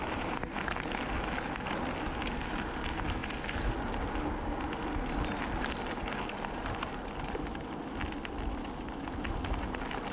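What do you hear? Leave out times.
Bicycle riding along an unsurfaced cycle path: steady tyre noise over the loose surface with many small crackles and rattles, and a low rumble of wind on the camera's microphone.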